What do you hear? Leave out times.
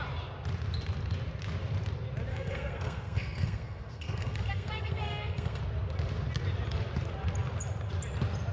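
Basketball bouncing on a wooden gym floor during play, with players' voices calling out in a large echoing hall.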